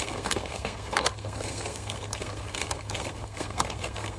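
Brown paper bag crinkling and rustling in irregular little crackles as hands squeeze and push it into shape over a metal tin.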